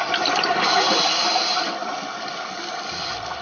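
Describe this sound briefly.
Underwater sound of a scuba diver breathing through a regulator.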